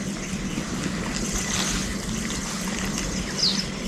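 Steady outdoor waterside ambience: a low hum under an even wash of wind or water noise, with one short high bird chirp near the end.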